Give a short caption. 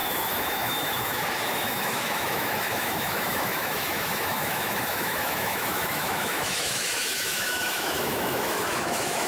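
The Shockwave jet truck's three jet engines running with afterburners lit.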